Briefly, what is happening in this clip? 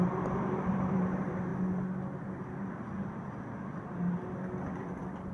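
Steady outdoor city noise with a low hum coming through an open balcony sliding door.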